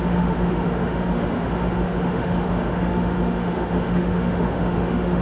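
A steady mechanical hum over a constant hiss, even and unchanging throughout.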